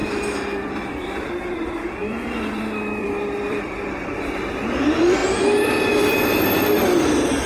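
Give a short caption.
Wright Pulsar 2 single-deck bus on a VDL SB200 chassis, heard from inside the rear of the saloon while it accelerates. The engine and transmission whine rises in pitch and steps down at each gear change.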